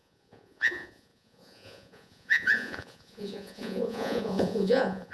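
A bulbul calling: short, sharp chirps that drop in pitch, one about half a second in, a quick pair near the middle and another pair near the end. A low voice murmurs between the chirps.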